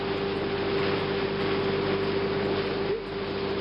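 Small tiller-steered outboard motor running steadily at speed, a constant hum over a broad rush of wind and water, with a brief dip a little after three seconds in.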